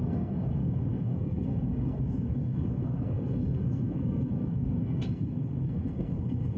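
Steady, loud cabin rumble of an Airbus A319-100 airliner on approach, engine and airflow noise heard from a window seat beside the wing.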